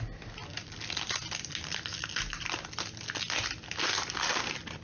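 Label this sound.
card pack wrapper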